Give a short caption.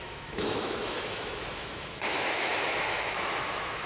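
Badminton rackets striking a shuttlecock in a doubles rally.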